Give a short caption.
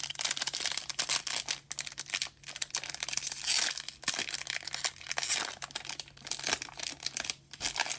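A trading card pack's wrapper being torn open by hand and crinkled as it is pulled apart.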